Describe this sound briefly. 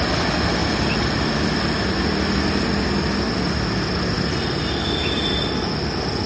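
Freight train rolling away into the distance: a steady, faint rumble of wagons on the rails that slowly fades.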